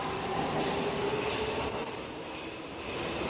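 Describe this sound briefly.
Budapest M3 metro train pulling out of the station and accelerating away: its motors whine upward in pitch over the rumble and clatter of the wheels on the rails.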